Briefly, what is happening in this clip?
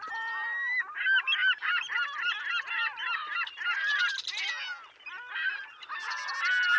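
A flock of gulls calling over one another in loud, overlapping cries.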